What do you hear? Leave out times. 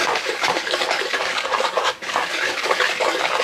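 Wire whisk stirring a bowl of dry baking ingredients (flour, leavening and spices), with quick, irregular clicks and scrapes of the wires against the bowl.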